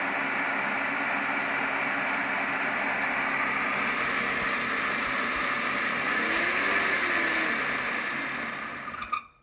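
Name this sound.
electric motor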